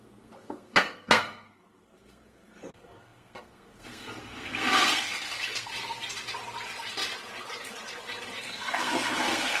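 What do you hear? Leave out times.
A close-coupled toilet is flushed.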